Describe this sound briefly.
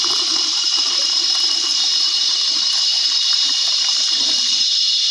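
Hot coffee poured in a stream from an aluminium kettle into a cup, a steady liquid gushing. Behind it, forest insects drone steadily at a high pitch.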